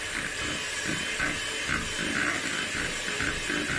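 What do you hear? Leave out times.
Electric hand mixer running steadily, its beaters churning a thick creamed butter, sugar and egg batter in a plastic bowl while it is beaten until smooth.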